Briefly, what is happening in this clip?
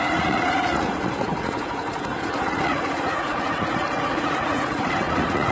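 Engine of a moving vehicle running under way. Its pitch climbs slowly and drops back several times, as at gear changes, over steady road and wind noise.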